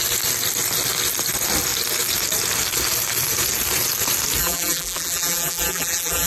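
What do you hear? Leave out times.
Raw ground-beef burger patties sizzling on a hot electric contact grill: a steady frying hiss with fine crackles.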